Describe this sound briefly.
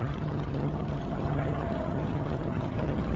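Steady rumbling noise of warplane engines.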